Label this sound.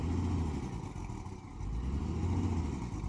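dump truck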